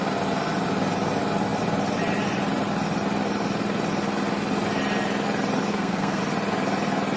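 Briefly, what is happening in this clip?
A small river boat's engine running steadily, growing gradually louder as the boat approaches.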